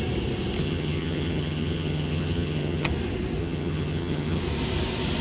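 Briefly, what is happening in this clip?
Oslo Metro MX3000 train running, heard from inside the carriage: a steady rumble of wheels on the track.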